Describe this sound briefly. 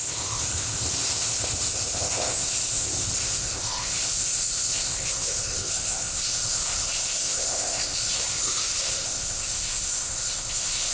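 Steady hiss of water spraying from a garden hose.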